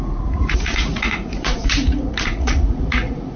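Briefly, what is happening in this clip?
Binoculars and a binocular tripod adapter being handled: a string of irregular sharp clicks and taps, plastic and metal parts knocking together.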